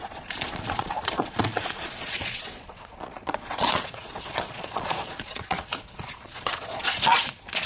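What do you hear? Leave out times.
Cardboard trading-card blaster box being torn open by hand: irregular sharp rips and scrapes of the cardboard flap and the packs being pulled out.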